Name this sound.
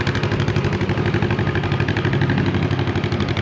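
tractor engine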